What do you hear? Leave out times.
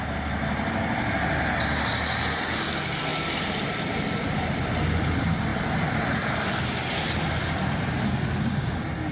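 Class 150 Sprinter diesel multiple unit's underfloor diesel engines throttling up as the train pulls away from the platform.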